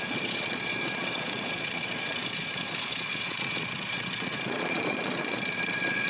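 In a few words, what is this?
aircraft engine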